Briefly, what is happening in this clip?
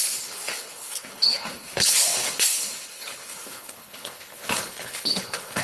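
Steel training longswords clashing and knocking in a fencing bout, mixed with footsteps on a wooden floor: sharp clacks and clanks at uneven intervals.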